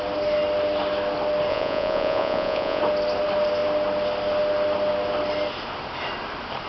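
A steady, even hum made of several held tones, which cuts off suddenly about five and a half seconds in, with a few faint soft ticks over it.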